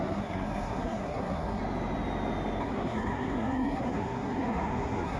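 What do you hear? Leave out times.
Radio-controlled scale construction models at work: electric-motor whines that rise, hold and fall away, over a steady background din.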